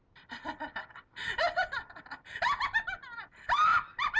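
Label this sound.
laughter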